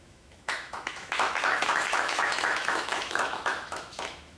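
A small group applauding: rapid hand claps start about a second in, swell, and die away after about three and a half seconds.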